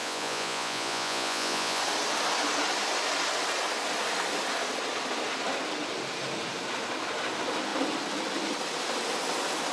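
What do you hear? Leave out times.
Hornby OO-gauge HST model train, newly fitted for DCC, running on the layout track: a steady rolling noise from its motor and wheels on the rails, growing louder several times as it comes round past the camera.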